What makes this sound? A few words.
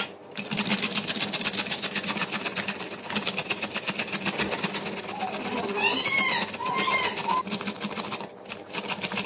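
food preparation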